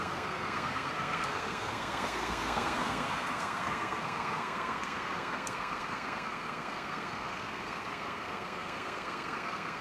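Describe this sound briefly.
Road traffic passing: several vehicles go by in swells that rise and fade.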